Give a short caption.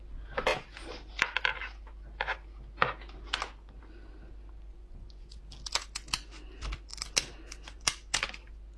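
Hard shells of cooked slipper lobsters cracking and snapping as they are pulled apart by hand: an irregular run of sharp clicks and crackles, coming thickest in two flurries.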